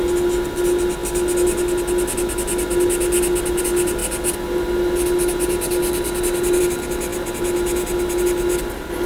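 Fine sandpaper rubbed in quick back-and-forth strokes against the thumb rest on the lower joint of a wooden Albert-system clarinet, a faint scratchy rasp that pauses briefly about halfway and again near the end. It is being sanded smooth so the thumb rest can no longer be felt.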